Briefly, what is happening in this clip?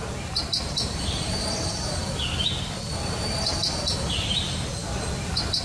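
Blue-capped rock thrush calling.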